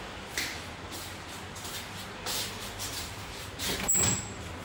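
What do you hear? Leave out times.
Interior door with a round metal knob being opened: a few faint taps.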